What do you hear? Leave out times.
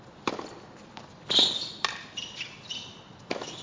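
Tennis rally on a hard court.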